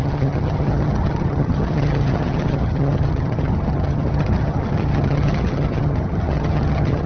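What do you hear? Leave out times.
Steady, loud wind noise buffeting the camera microphone, the rush of air past the camera during a tandem paraglider flight.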